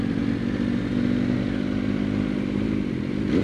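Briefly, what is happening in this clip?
MV Agusta Dragster 800 RR's three-cylinder engine through a Fresco Trio Corse exhaust with dB-killer, heard from the rider's seat.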